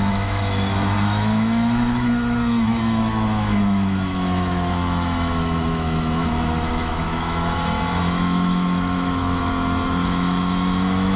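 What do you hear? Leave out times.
Onboard sound of a motorcycle engine running hard at track pace, its pitch rising and falling as the rider accelerates and shifts.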